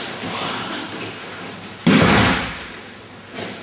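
A person's body landing on a thin mat over a hard floor as they are thrown: one heavy thud about two seconds in, fading over about a second.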